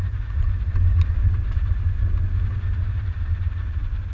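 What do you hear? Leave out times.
Land Rover Discovery 2 driving slowly along a rough dirt trail: a steady low rumble from the engine and tyres, with a couple of brief knocks as it rides over bumps.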